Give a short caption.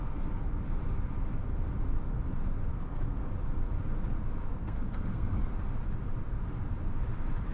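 DAF XF truck driving on the road: steady engine and tyre rumble.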